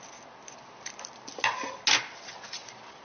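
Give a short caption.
Hands tying twine around a cardstock card and handling the paper, giving soft scattered rustles and small scrapes.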